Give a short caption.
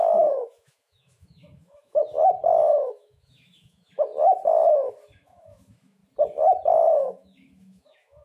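Spotted dove cooing steadily.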